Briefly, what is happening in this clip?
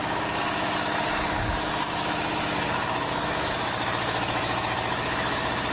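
Kubota L285 compact tractor's diesel engine running steadily while the tractor is driven.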